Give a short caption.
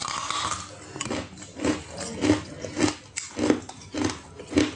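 Hard clear ice being bitten and chewed: a dense run of sharp cracking and crunching, with only short pauses between bites.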